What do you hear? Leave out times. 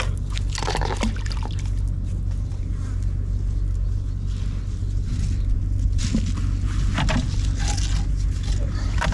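Outdoor ambience.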